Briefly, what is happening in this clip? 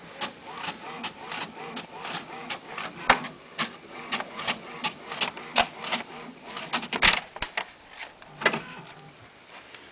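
Desktop printer printing a page.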